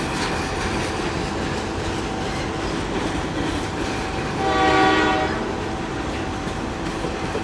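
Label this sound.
freight train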